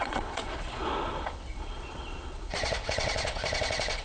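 Airsoft electric gun firing on full auto: a fast, even rattle of about a dozen shots a second that starts about two and a half seconds in. A few sharp clicks come near the start.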